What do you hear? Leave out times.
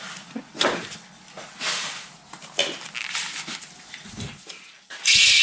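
Compressed-air blow gun on a coiled air hose blowing out oil pump parts.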